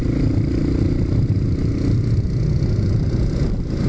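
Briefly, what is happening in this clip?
Motorcycle engine running while riding, mixed with wind rumble on the bike-mounted microphone.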